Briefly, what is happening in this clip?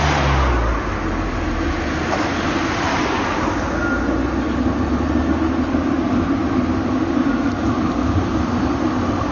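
Street traffic noise.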